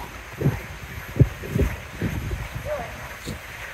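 A child's soft footsteps on wooden balancing logs: a handful of light, irregular thumps as he steps from log to log.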